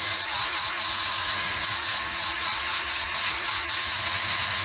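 Small 12-volt polishing tool running at a steady whine, its pad buffing scratches out of painted motorcycle bodywork.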